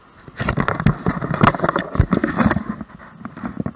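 Handling noise from a hat-mounted action camera just switched on: a rapid jumble of knocks, clicks and rubbing on the camera body and its microphone. It thins out to a few scattered knocks after about three seconds.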